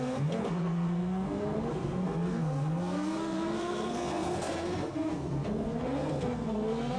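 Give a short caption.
Turbocharged RB25DET straight-six of an R33 Nissan Skyline, heard from inside the cabin, revving up and down over and over as the throttle is worked while drifting.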